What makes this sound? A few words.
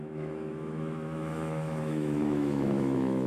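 motor vehicle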